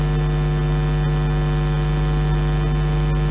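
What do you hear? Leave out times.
Steady electrical mains hum with a buzzy stack of many overtones, unchanging in level and pitch.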